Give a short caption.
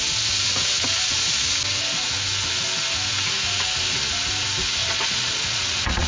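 Shredded cabbage, bean sprouts and pork sizzling in a hot frying pan as they are stir-fried.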